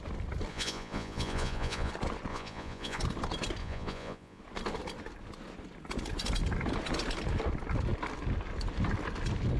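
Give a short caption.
Mountain bike ridden down a rough enduro trail, the bike clattering with many sharp knocks and rattles over the ground.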